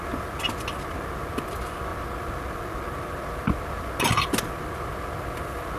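Hands handling tools and small parts on a wooden workbench: a few light clicks, then a knock and, about half a second later, a quick clatter of three or four sharp taps, over a steady faint hiss.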